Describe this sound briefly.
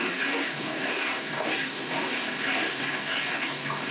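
Commercial flushometer toilet flushing nonstop, a steady rush and swirl of water into the bowl: the flush valve is not shutting off.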